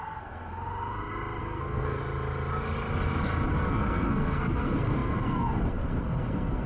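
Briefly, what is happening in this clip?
Motorcycle engine pulling away from a stop and picking up speed, getting louder with rising road and wind noise.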